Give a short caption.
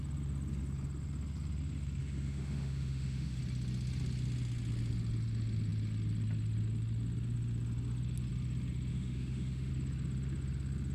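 A steady low engine-like drone with no breaks.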